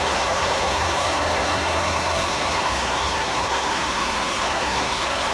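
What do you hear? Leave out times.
Honda Acty kei truck's small mid-mounted engine idling steadily.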